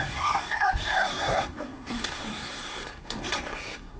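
Young puppy whimpering: a quick run of about six short, squeaky cries that rise and fall in pitch over the first second and a half, then soft rustling with a few light clicks as the litter shifts on the bedding.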